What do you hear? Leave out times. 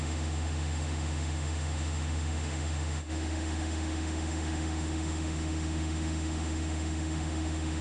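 Handheld power grinder running against carbon-fibre composite, a steady high whine over coarse grinding noise.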